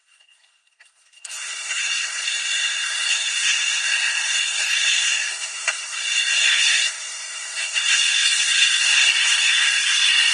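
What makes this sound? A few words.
wood lathe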